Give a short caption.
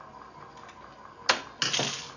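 Small metallic clicks and scrapes as the metal top cover of an Akai CR-80T 8-track receiver is worked loose.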